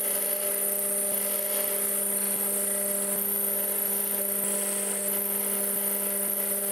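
Power tool running steadily at a constant pitch, with a strong high hiss.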